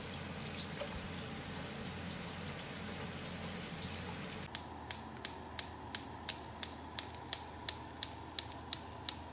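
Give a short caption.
Steady heavy rain falling.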